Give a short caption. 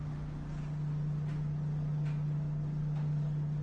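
Steady low hum and rumble of the ferry's machinery heard inside the ship.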